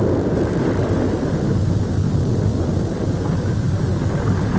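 Freight gondola cars rolling along the track, a steady rumble with a low hum underneath.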